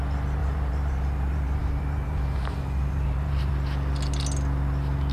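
A steady low hum made of several unchanging low tones, with a faint click about two and a half seconds in.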